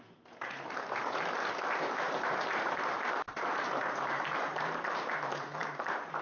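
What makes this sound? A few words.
applause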